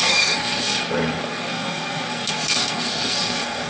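Sewer inspection camera's push cable being drawn back through a six-inch drain line: steady rubbing and scraping, with a sharp click a little before three seconds in.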